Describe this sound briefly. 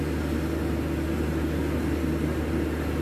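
Steady, loud machinery drone: a deep hum with a few steady tones and a mid-pitched hum above it, unchanging throughout, from running equipment on an airport apron.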